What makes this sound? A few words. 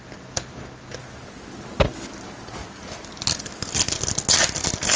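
card pack wrapper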